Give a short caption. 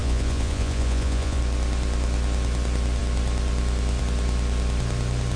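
Steady electrical mains hum with even hiss, the noise floor of an old home-video recording. No game sounds, crowd or voices can be made out above it.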